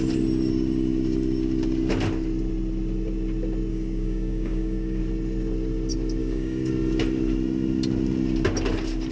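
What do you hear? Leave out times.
Freightliner M2 garbage truck's natural-gas engine running steadily with a constant drone, heard from inside the cab.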